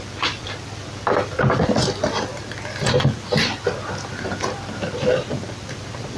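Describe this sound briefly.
Wrapped baseball card packs and a cardboard box being handled, with short scattered rustles and light knocks in several clusters.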